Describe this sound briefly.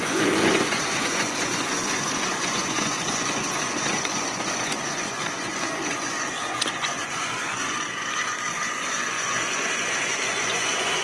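Tri-ang model trains running on the layout's track.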